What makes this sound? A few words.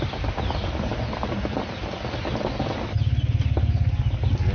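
farm animal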